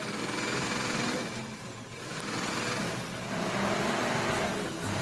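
Several electric sewing machines running at once, a rapid mechanical chatter of needles and motors that rises and falls in waves as the machines speed up and slow down.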